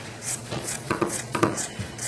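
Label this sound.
scissors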